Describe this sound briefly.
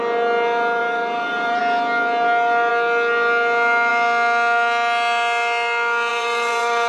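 A steady background hiss.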